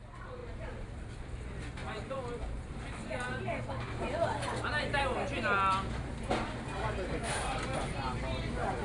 Ln., Guangzhou St., 萬華區, Taipei City - Traditional markets